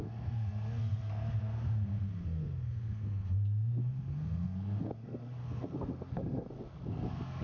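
Jeep YJ on 40-inch tyres running hard in deep mud, its engine pitch sagging under load about halfway through and then rising again, with a run of knocks and clatter in the second half. The Jeep is bogging down and getting stuck.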